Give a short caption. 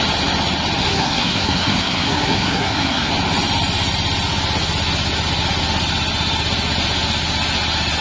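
Bandsaw mill ripping lengthwise through a sengon log, the mill's motor running steadily under load while the blade saws without a break.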